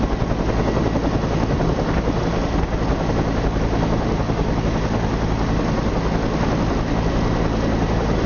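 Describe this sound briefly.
Bell UH-1 Huey helicopter running on the ground, its turbine and two-bladed main rotor going steadily with a fast, even rotor chop.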